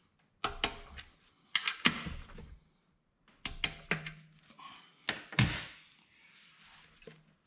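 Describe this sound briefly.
Ratchet wrench and socket working the bracket bolts on a 168F small diesel engine: several short bursts of ratchet clicks and metal clinks with quiet gaps between them.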